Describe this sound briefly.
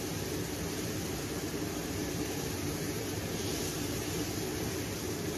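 Batter sizzling on a hot flat pan on a gas stove: a steady hiss over a low rumble.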